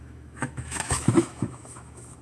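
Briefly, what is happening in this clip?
Pages of a children's activity book being turned by hand.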